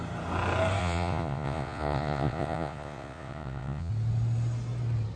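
Older Toyota Tacoma pickup's engine running under throttle as it spins doughnuts in snow, its tires churning through the snow. The engine note rises about four seconds in.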